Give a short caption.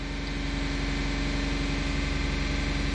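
Audi A8 V-engine running steadily at about 2,800 rpm, heard from inside the cabin, held there by the VCDS basic setting during the intake manifold runner (swirl flap) motor adaptation with brake and full throttle pressed.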